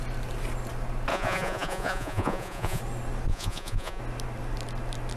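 Stiff cardboard punch-out sheets from a board game being handled and turned over by hand: scattered light rustles and taps, over a faint steady low hum.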